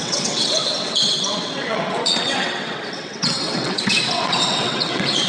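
Basketball game on a hardwood gym floor: the ball bouncing and scattered knocks of running feet, with short high sneaker squeaks and voices in the background, echoing in a large hall.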